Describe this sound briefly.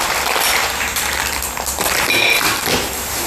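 Hands pressing clear adhesive mosaic transfer tape onto ceramic tiles: a string of sharp taps and knocks.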